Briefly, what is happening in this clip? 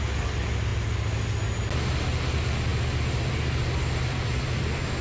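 Engines of a passenger tour boat running under way: a steady low drone under a rushing hiss.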